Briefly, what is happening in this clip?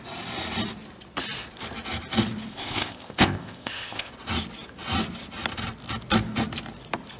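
Hand carving gouge cutting into wood: a continuous, irregular run of short scraping slices and sharp clicks as shavings are pared from the panel.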